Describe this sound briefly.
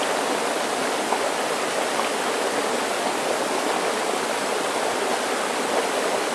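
Shallow rocky stream flowing and splashing over small stones and low cascades, a steady, even water sound.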